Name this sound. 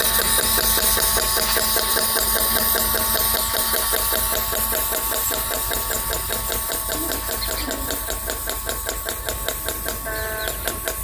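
electric motor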